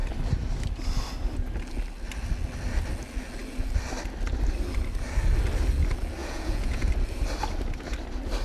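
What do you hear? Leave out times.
Wind buffeting the action camera's microphone as a Yeti SB6c mountain bike rolls over a rocky dirt trail, with tyre noise and scattered short rattles and knocks from the bike.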